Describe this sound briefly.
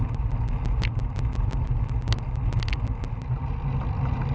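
Wind buffeting the microphone of a Garmin VIRB action camera on a moving road bicycle, heard as a steady low rumble mixed with road noise. Scattered sharp clicks and knocks run through it.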